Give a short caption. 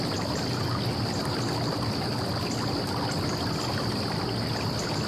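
Steady, even hiss with a constant faint high-pitched whine and a low hum underneath; no separate tool or impact sounds stand out.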